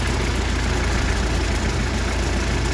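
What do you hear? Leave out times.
Car engine idling steadily, heard from inside the car's cabin.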